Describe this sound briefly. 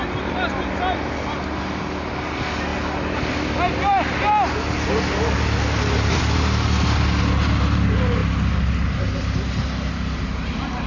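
Outdoor football-pitch ambience: a few short distant shouts from players.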